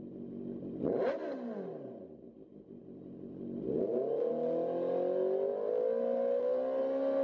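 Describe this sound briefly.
Honda CB650F's inline-four engine through a Lextek CP1 aftermarket silencer, idling on the stand.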